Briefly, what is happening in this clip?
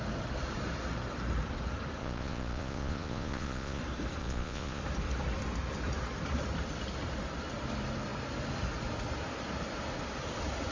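Off-road 4x4's engine running steadily at low speed as the vehicle crawls over rough ground.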